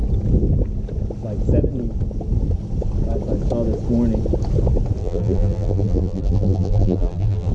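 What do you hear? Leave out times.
Wind buffeting the boat-mounted camera's microphone as a steady low rumble, with choppy water slapping against the boat's hull.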